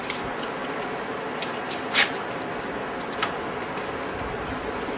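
A few short sharp clicks and light clinks over a steady background hiss, the loudest about a third of a second in, with a brief scrape a little past two seconds: the sounds of a climber moving on rock with metal gear on his harness.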